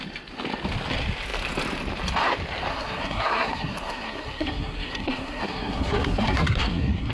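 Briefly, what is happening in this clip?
Mountain bike being ridden along a dirt trail: tyres on dirt and the bike rattling and knocking over bumps, with wind rushing over the microphone.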